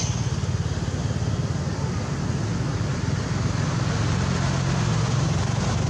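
Steady low rumbling background noise, with a short high rising chirp right at the start and a brief sharp tick near the end.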